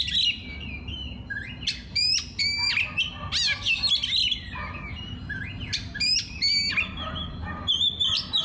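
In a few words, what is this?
magpie-robin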